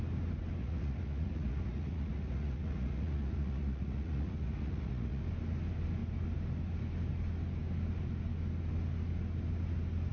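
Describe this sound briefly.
Engine and propeller of a single-engine light aircraft running steadily in flight, heard from inside the cabin as a loud, even drone with a strong low hum.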